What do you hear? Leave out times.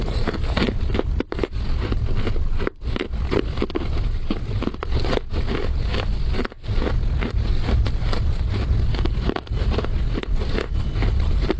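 Close-miked biting and chewing of a chunk of Chinese loess clay: dense, irregular crunching and crackling, recorded on a lavalier microphone held at the mouth, over a steady low rumble.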